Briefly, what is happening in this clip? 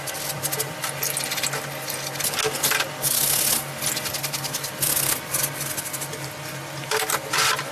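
Copper sprayer parts handled in a plastic tub: scattered knocks and clicks of the copper tube and small brass fittings against the plastic and each other.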